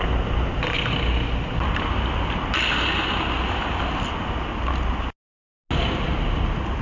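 Stunt scooter on concrete and asphalt: a few sharp knocks of the deck and wheels and a stretch of wheels rolling, over a steady low rumble. The sound drops out for a moment about two-thirds of the way through.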